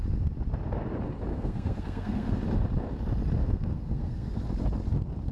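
Wind buffeting the microphone: a loud, gusty low rumble that rises and falls without any steady pitch.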